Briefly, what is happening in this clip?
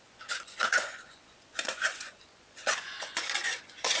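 Stiff cardstock box being handled and pressed into shape.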